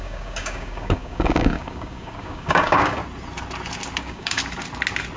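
Handling noises on a hard kitchen countertop: a sharp knock about half a second in, a short scrape, a louder clatter about two and a half seconds in, then light scattered clicks, as the camera is handled and set down on the counter.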